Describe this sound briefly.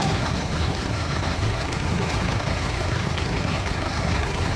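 Mini excavator's diesel engine running steadily.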